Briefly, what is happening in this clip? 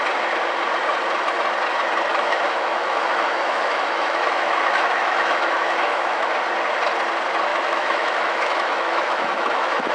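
Train hauled by Class 37 diesel locomotives, with their English Electric V12 engines, running past at a steady distance. The engine and wheel-on-rail noise holds at an even level, with a few steady engine tones under it.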